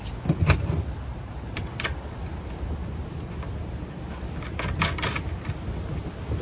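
Light metallic clicks and taps as lock nuts are threaded by hand onto the steel screw posts of a chrome saddlebag rail: a few single clicks, then a small cluster about five seconds in. A low wind rumble on the microphone runs underneath.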